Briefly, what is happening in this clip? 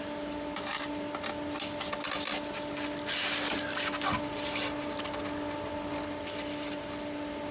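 Screwdriver driving small screws into a sheet-metal panel to fit cover plates: scattered light metal clicks and taps.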